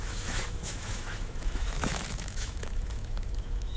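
Footsteps and rustling handling noise with scattered small clicks, over a steady low rumble.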